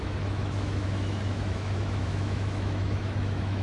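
Steady low hum under an even hiss, with no changes or distinct events.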